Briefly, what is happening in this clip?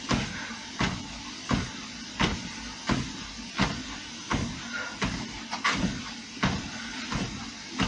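Footfalls thudding on a Fitnord treadmill's belt in a steady, even rhythm, with the treadmill running underneath.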